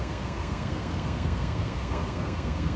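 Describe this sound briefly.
Steady low rumble of a moving UTA TRAX light-rail car, heard from inside the passenger cabin.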